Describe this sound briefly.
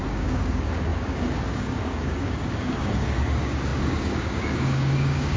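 Volkswagen 17.230 OD city bus engine running with a steady low drone.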